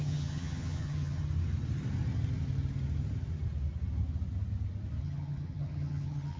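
Low, steady rumble of vehicle engines as a California Highway Patrol SUV in a police motorcade drives past.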